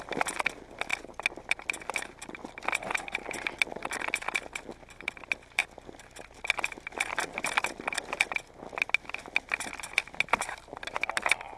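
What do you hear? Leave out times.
Mountain bike rattling and clattering as it rolls down a snow-covered trail, with tyres crunching over snow and ice and a dense run of irregular clicks and knocks from the bike.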